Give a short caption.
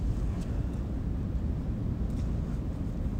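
Steady low room rumble, with a few faint soft taps of lacrosse balls dropping into stick pockets as they are caught one-handed.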